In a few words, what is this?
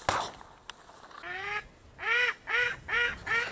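duck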